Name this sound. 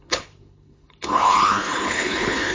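electric mixer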